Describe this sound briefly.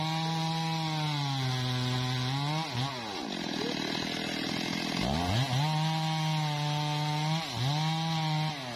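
Stihl MS 382 two-stroke chainsaw cutting through a mahogany log.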